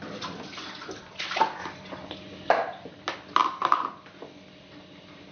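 Small plastic tableware clattering on a child's high-chair tray: a plastic spoon knocking and scraping in a plastic bowl. There are a handful of sharp clacks, one about a second in and a cluster a second later.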